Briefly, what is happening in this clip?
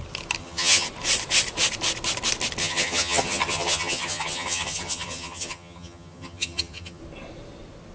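Plastic trigger spray bottle squirting water onto a small Bluetooth speaker.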